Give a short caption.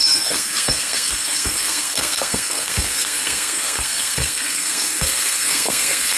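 Outdoor forest sound.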